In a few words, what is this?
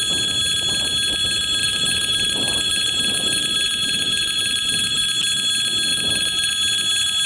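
level crossing bell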